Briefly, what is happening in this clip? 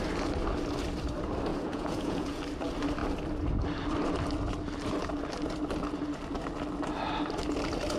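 Giant Fathom 2 mountain bike ridden along a dirt trail: tyres rolling and the bike rattling and clicking over bumps, with a steady hum under it for most of the time.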